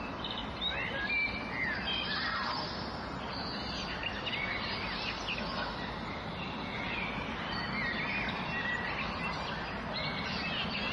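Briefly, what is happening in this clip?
Many birds chirping and singing over a steady outdoor hiss.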